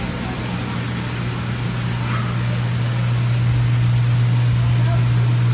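Steady low electrical hum of the aquarium pumps and filtration running in a fish store, growing slightly louder, with faint voices in the background.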